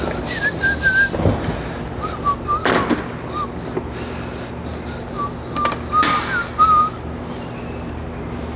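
A person whistling short, wavering notes in two brief phrases, one near the start and one about five and a half seconds in. Scattered clicks and knocks come in between, two sharper ones about two and a half and five and a half seconds in.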